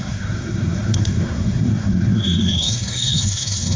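Two quick computer-mouse clicks about a second in, over a low steady hum. From about halfway a faint, high chirring joins in.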